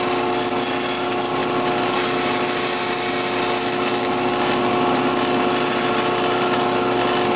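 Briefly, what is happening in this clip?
Bandsaw running steadily, its thin blade cutting a lip slot into a wooden crankbait body held in a jig.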